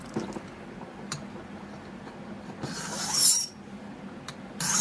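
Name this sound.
file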